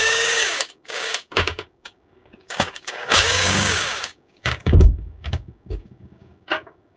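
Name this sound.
cordless drill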